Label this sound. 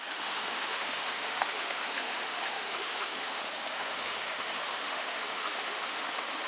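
creek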